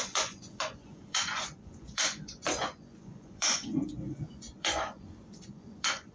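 A metal spoon scraping and knocking against a skillet as thick, cheesy goulash is stirred: about ten short, irregularly spaced scrapes.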